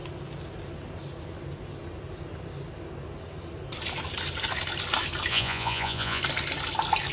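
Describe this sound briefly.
Cooked sago pearls and their starchy cooking water poured from a pot into a perforated stainless-steel strainer in a steel sink.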